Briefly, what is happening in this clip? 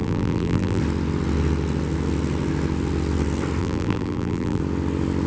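Diesel engine of a crawler crane running steadily.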